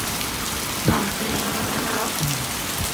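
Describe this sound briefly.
Steady heavy rain falling on wet pavement in a thunderstorm.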